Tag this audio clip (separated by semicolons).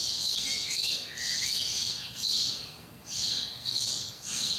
daytime; nature-ambience; Europe